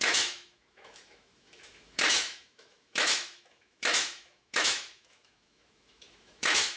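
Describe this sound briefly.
Pneumatic 18-gauge brad nailer firing brads into pallet-wood boards.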